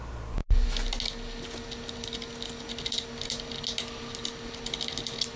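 Scattered light clicks and ticks of hands working at the plastic knob on top of a router to get it off. A faint steady hum sits underneath.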